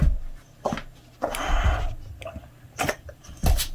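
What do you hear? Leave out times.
Boxer dog pouncing after a laser dot: paws thumping and claws clicking and scrabbling on a rug and laminate floor. A few separate thuds and clicks.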